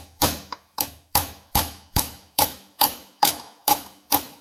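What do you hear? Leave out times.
Hammer tapping a flat steel drift to drive a hollow locating dowel into a Triumph 650 crankcase.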